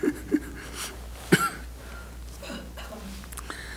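A man chuckling softly in a few short bursts, the loudest about one and a half seconds in.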